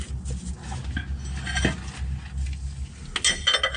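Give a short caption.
Metal clinks, scrapes and rubbing as a steel rear main seal installer is handled and fitted over the crankshaft.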